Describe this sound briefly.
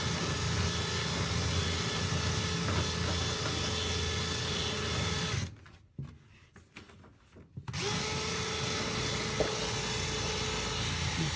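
Power drill spinning a rotary dryer vent cleaning brush through the vent duct.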